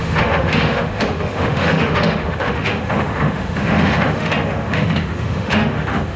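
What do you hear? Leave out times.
Hitachi crawler excavator with its engine running while its grapple attachment works the ground, with irregular clanking over a steady low engine hum.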